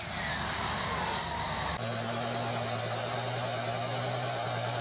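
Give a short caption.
Modified John Deere pulling tractor's diesel engine running hard under full load as it drags a weight-transfer sled: a loud, steady drone.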